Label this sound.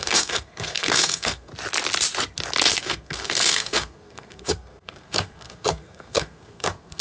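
slime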